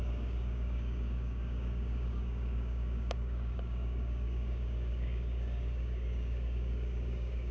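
Fishing boat under way: its engine runs with a steady low drone, with a haze of water and wind noise over it. A single sharp click comes about three and a half seconds in.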